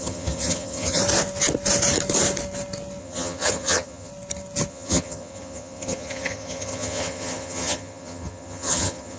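Soil and roots being scraped away by hand around a buried metal find as it is worked free: irregular scratching and rustling with small sharp clicks, the loudest about three and a half seconds in.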